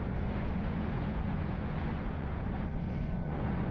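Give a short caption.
CFMOTO CFORCE 625S ATV engine running steadily under way on a dirt track.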